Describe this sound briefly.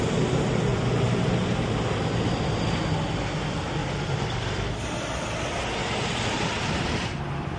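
Thunderstorm: thunder rumbling over steady rain.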